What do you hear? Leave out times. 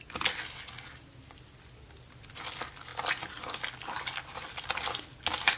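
A silicone spatula stirring and scraping around a plastic cup as glue and white powder are mixed into slime, with irregular scrapes and clicks.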